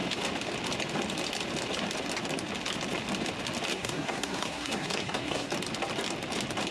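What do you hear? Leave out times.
Hail falling hard on a car, heard from inside the cabin: a dense, steady patter of impacts on the roof and windshield.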